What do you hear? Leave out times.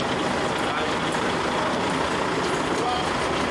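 DAF truck's diesel engine running steadily as it slowly reverses a long semi-trailer, with a few short hisses of air now and then.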